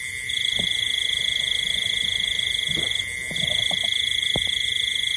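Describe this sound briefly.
Insects droning in a steady chorus: a continuous high-pitched whine at two pitches.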